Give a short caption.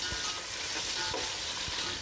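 Sliced onions sizzling in hot oil in a metal pot, while a metal spoon stirs them and clinks and scrapes against the pot.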